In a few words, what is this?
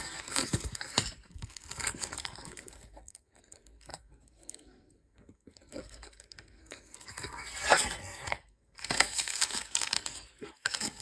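plastic packaging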